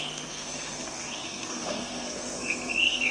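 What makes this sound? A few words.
orangutan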